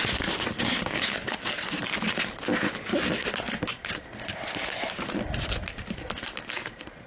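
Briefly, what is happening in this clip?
A sheet of paper being folded and creased by hand, crinkling and rustling in a long series of short bursts.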